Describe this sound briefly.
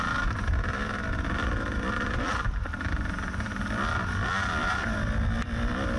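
Kawasaki KDX 220 two-stroke dirt bike engine ridden hard over a rough trail, its pitch rising and falling over and over as the throttle is worked.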